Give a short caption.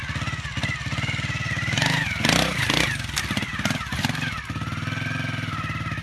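Honda RTL trials motorcycle's four-stroke single-cylinder engine running at low revs.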